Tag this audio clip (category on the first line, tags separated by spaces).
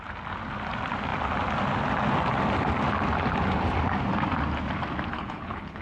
Sound effects > Vehicles
vehicle electric driving